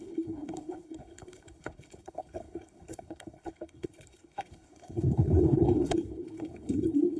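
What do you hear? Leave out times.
Scuba diver breathing through a regulator underwater.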